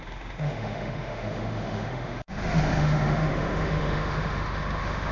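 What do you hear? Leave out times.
JCB backhoe loader's diesel engine running.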